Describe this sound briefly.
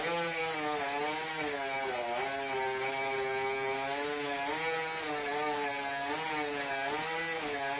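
Chainsaw running at high revs.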